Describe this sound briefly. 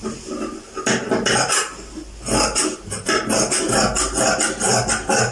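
Large tailor's shears snipping through fabric.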